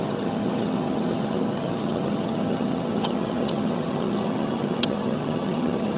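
Steady low machine hum made of several steady tones, with a few faint ticks near the middle.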